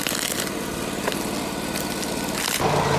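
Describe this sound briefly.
Wood-Mizer LT40 portable sawmill's engine running steadily, its load and pitch shifting several times with a brief rising glide as the hydraulic log loader lifts the log onto the deck.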